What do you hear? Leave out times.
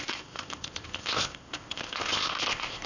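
Foil wrapper of a chocolate-covered marzipan bar crinkling as it is opened and peeled back: a quick, irregular run of sharp crackles.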